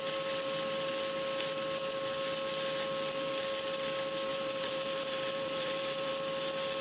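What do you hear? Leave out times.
Stick-welding arc of a 2.5 mm ESAB OK 48.00 (7018) low-hydrogen electrode burning steadily on an open root pass: an even, continuous frying hiss with no breaks in the arc, and a steady tone underneath.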